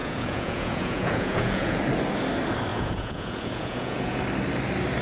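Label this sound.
train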